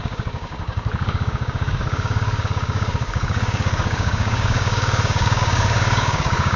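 Royal Enfield Classic 350's single-cylinder engine running with an even, rapid beat as the motorcycle is ridden slowly through deep mud. It grows louder about three seconds in as the bike comes close.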